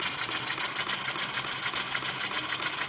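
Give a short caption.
Small horizontal single-cylinder mill-type engine running fast, its exhaust beats coming as a rapid, even pulsing.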